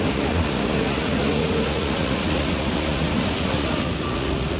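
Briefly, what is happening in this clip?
Water thundering through an open dam sluice gate and churning in the spillway below: a loud, steady rush.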